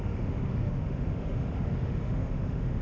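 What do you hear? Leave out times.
Small single-engine propeller plane running at takeoff power, heard from inside the cabin: a loud, steady engine-and-propeller drone with a low hum, through the ground roll on a grass strip, lift-off and climb.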